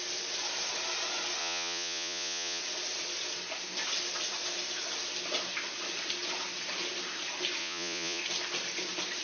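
Kitchen sink faucet running while hands are washed under it: a steady hiss of water with small splashes.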